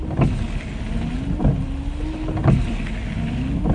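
Inside a car: a steady low rumble with a faint low hum, and a soft thump repeating about every second and a bit.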